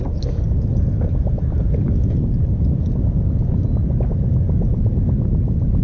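Wind buffeting the microphone of a boat-mounted camera: a loud, dense, low rumble with a few faint ticks.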